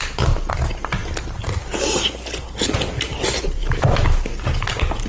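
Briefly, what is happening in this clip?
Close-miked eating sounds: chewing, biting and wet mouth clicks from people eating breaded parmigiana and fries, with a fork picking at aluminium foil trays. Irregular small clicks throughout.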